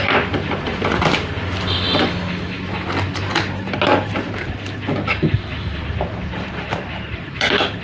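A parcel's wrapping being cut and torn open with a knife: a string of short, sharp rips and rustles, the strongest just after the start and near the end.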